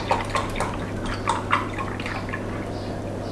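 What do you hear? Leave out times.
Milk poured from a plastic jug into a measuring jug.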